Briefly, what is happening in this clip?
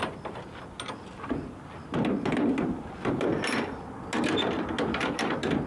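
Rear double doors of an enclosed cargo trailer being shut.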